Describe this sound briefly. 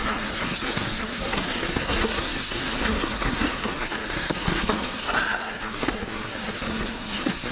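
Mountain bike ridden fast on a wet dirt singletrack: knobby tyres rolling over mud and leaves, with the bike's constant small rattles and clicks over a steady rush of noise.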